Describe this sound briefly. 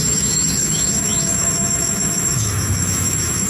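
A steady high insect trill.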